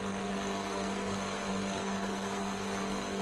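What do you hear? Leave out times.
Steady low hum of the refrigeration compressor under a rolled-ice-cream cold-plate machine, with three faint sharp clicks from small items being handled.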